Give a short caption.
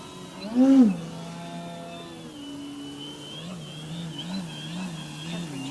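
Motor and propeller of a Skywing 55-inch Edge 540T radio-controlled 3D aerobatic plane.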